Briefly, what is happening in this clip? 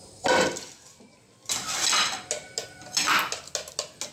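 Kitchen utensils clinking and knocking: a non-stick pan, bowls and a spoon handled while the pan is oiled and pastry sheets are dipped in beaten egg. The knocks come irregularly.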